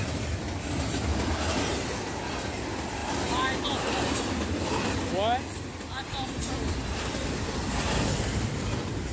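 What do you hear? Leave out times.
Double-stack intermodal freight cars rolling past close by: a steady rumble and clatter of steel wheels on rail.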